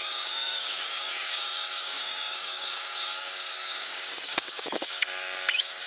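Handheld angle grinder running with a steady high whine while grinding the edges of a steel bending-brake leaf. It stops about five seconds in and starts up again just before the end.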